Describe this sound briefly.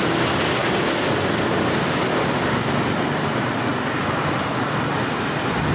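Street traffic noise: a steady rush of road vehicles.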